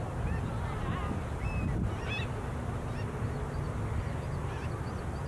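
Wild birds giving scattered short, faint calls over a steady low rumble, with one brief louder sound about one and a half seconds in.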